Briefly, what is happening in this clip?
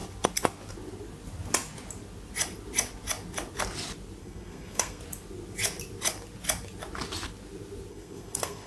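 Barber's scissors snipping through wet, curly hair: faint, sharp cuts in quick, irregular runs.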